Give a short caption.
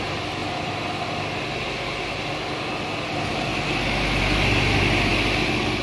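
Goodman central air-conditioner outdoor condenser unit running: a steady low hum under the even rush of its top discharge fan, swelling in loudness a couple of times.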